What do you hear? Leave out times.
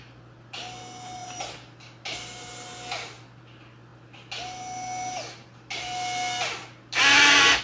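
Small electric gear motors of a scale-model tank whining as they drive the turret and gun.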